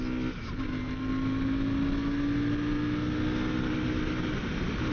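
Royal Enfield Shotgun 650's 648 cc parallel-twin engine accelerating under load, its note rising slowly and breaking briefly about half a second in and again near the end, with wind noise from riding at speed.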